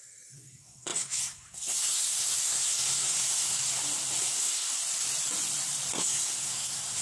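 Chopped onions dropped into hot spiced oil in a wok. After a quiet first second and a few light clicks, a sudden loud sizzle starts about two seconds in and carries on as a steady frying hiss, with an occasional click of the spoon.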